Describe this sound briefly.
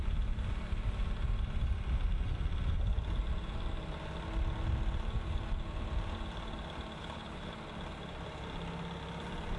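Telehandler's diesel engine running steadily while its boom lifts a pallet of solar panels up to roof scaffolding.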